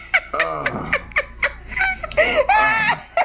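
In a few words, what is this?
laughter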